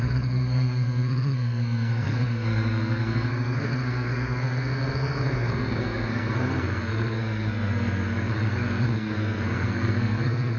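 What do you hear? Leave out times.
Small quadcopter's motors and propellers buzzing, heard from its own onboard camera, the pitch rising and falling as the throttle changes.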